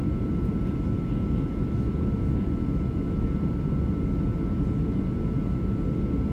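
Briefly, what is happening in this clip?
Boeing 737 in flight heard from inside the passenger cabin: a steady, loud rumble of jet engines and airflow. A thin constant tone rides above it.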